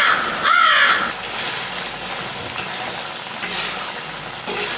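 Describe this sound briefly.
Egg curry simmering in a karahi, its gravy bubbling and sizzling softly.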